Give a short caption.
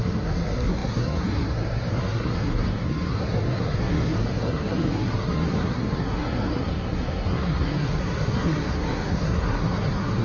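2021 Kawasaki Z650's parallel-twin engine under way, with rushing wind noise.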